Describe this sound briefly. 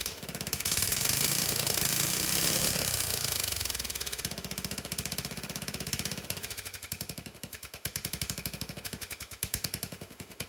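Briggs & Stratton 13.5 hp single-cylinder flathead mower engine running with its muffler removed, so the exhaust port is open and its firing pulses come through sharp and unmuffled. It is revved up and down several times.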